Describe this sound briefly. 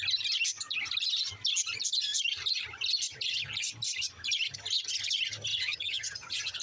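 A flock of budgerigars chattering and chirping all at once: a dense, high-pitched, unbroken warble with no pauses.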